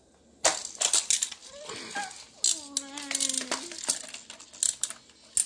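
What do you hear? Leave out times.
Baby vocalizing.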